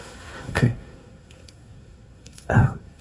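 A few faint, soft clicks scattered through the middle of a quiet stretch, between two short spoken words.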